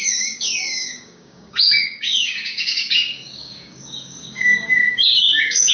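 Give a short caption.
Orange-headed thrush (anis merah) singing: bursts of quick, varied high whistled phrases and trills, broken by short pauses.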